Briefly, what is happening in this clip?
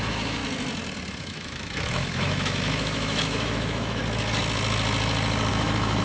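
JCB backhoe loader's diesel engine running steadily while the machine works soil.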